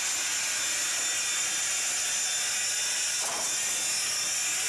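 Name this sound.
steam locomotive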